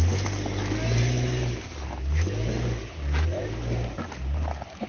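A motor vehicle's engine revving in repeated surges of about a second each, its pitch rising and falling, fading out near the end.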